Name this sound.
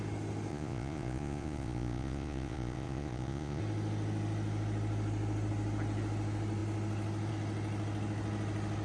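boat hoist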